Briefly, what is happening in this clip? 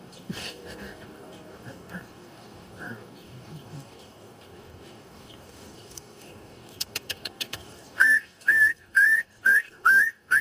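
Nestlings begging.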